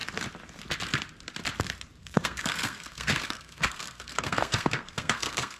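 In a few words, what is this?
footsteps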